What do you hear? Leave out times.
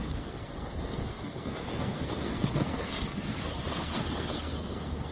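Fast tidal current swirling and churning past a stone harbour wall, a steady rushing of water that swells now and then, with wind buffeting the microphone.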